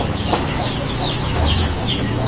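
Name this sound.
chicken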